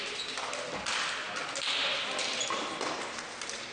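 Hand slaps from players high-fiving in a post-match handshake line: several sharp claps about a second apart, echoing in a large gym, with a few short shoe squeaks.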